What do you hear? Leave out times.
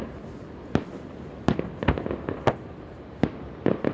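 Fireworks display.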